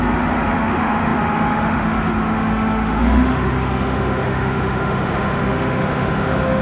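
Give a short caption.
Large all-terrain mobile crane's diesel engine running steadily.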